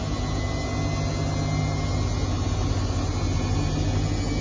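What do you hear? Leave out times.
Samsung front-loading washing machine in the wash phase, its drum motor humming steadily as the drum tumbles the load through water and suds.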